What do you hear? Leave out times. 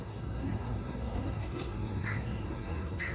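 Sharp, scattered clicks and taps of an honor guard's ceremonial rifle inspection, the rifle handled and passed between two sentinels and their heels clicking.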